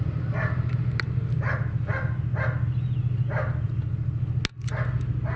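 A dog barking, about seven short barks at uneven intervals, over a steady low hum, with a couple of sharp clicks.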